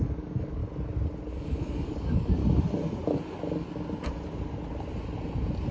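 Low rumble of road traffic passing, swelling about halfway through, mixed with gusty wind on the microphone.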